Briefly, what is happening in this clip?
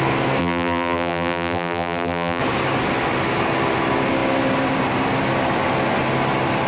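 Comexi F+ ten-colour flexographic printing press running: a loud, steady machine drone with several hum tones that slowly shift in pitch.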